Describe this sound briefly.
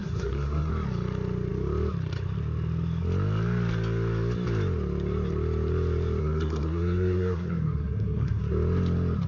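Honda CRF50 pit bike's small single-cylinder four-stroke engine being ridden hard.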